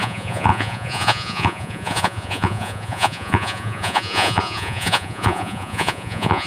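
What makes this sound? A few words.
basketball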